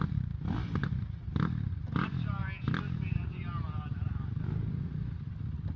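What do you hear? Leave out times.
Dirt bike engine running steadily in the background under indistinct voices.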